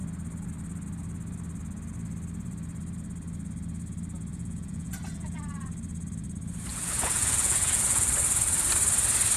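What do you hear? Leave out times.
Insects droning in a steady, high, even band over a low rumble.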